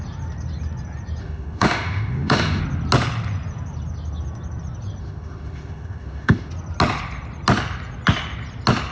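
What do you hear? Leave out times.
Sharp striking blows at the base of a tree being felled, with no saw running.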